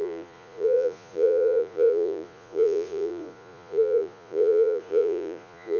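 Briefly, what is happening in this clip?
Male common wood pigeon cooing: repeated phrases of low hoots.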